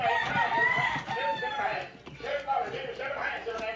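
Roosters crowing and chickens clucking among caged poultry, with the calls overlapping. There is a brief lull about halfway through, and then the calling picks up again.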